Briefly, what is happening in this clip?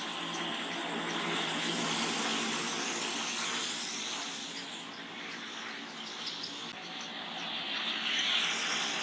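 Heavy traffic passing on a wet road: a Mitsubishi Fuso flatbed truck drives by with its engine running and tyres hissing on the wet tarmac.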